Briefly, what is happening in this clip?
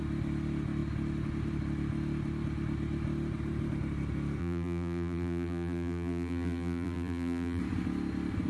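Honda Dax custom's 140 cc YX single-cylinder four-stroke engine running at a steady idle through an aftermarket Stage Japan exhaust.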